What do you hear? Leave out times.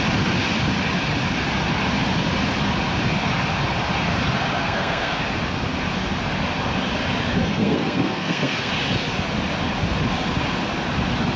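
Airbus A220-300's Pratt & Whitney PW1500G geared turbofan engines running at high thrust on the takeoff roll.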